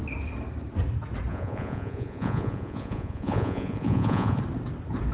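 Basketballs bouncing on a hardwood gym floor with short sneaker squeaks, echoing through a large gymnasium.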